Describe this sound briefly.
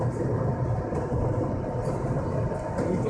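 R62A subway car running at speed on elevated track, heard from inside the front of the car: a steady rumble of wheels on the rails with occasional clicks over the rail joints.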